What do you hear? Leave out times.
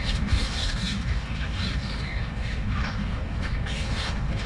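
Manure spreader running, its mechanism giving irregular high-pitched squeaks and clicks over a low steady rumble.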